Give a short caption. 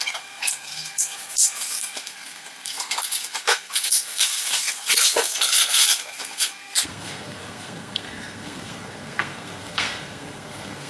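Small flat-blade screwdriver prying apart the plastic shell of a Holden Commodore VR–VZ key fob: a dense run of sharp clicks, scrapes and snaps of metal on hard plastic.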